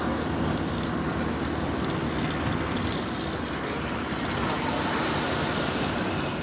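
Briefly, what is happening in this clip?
Steady road noise heard inside a moving vehicle's cabin: engine hum with tyre and wind noise.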